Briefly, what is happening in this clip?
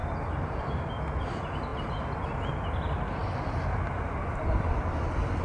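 Steady low rumble of jet airliner engines.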